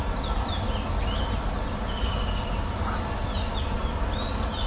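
Steady high-pitched drone of insects such as crickets, with faint short chirps scattered through it and a low hum underneath.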